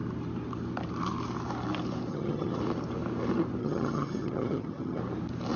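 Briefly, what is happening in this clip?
Close-up eating sounds: a person repeatedly biting and crunching into chunks of a white, crumbly food and chewing, with wet mouth sounds. A steady low hum runs underneath.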